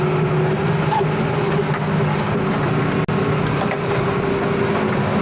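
Steady drone of a combine harvester's engine and running threshing gear, heard from inside the cab while harvesting.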